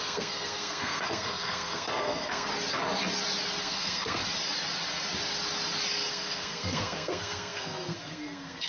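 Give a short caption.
Vacuum cleaner running with a steady hiss, with occasional knocks as the nozzle is worked about.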